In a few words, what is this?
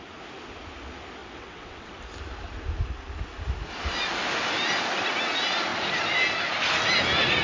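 seabird colony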